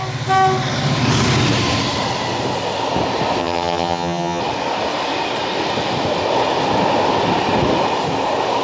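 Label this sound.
freight train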